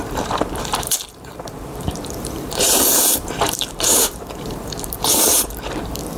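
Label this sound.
noodle slurping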